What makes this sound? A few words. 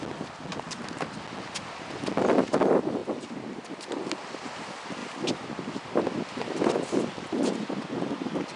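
wind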